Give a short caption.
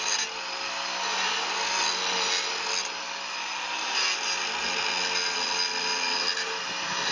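Electric angle grinder cutting through the steel wire of a cattle panel, a steady motor whine over a harsh grinding hiss.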